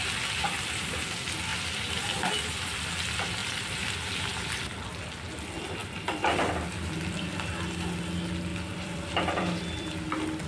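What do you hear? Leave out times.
Chopped onions, capsicum and spring onion greens sizzling in hot oil in a kadai while a wooden spatula stirs them, with a few scrapes and knocks of the spatula against the pan.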